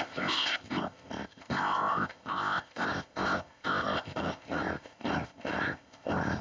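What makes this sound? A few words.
pig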